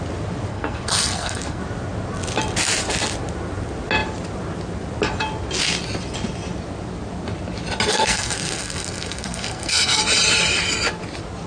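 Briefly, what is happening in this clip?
Metal spatula scraping on an iron griddle in several short strokes with a sharp tap.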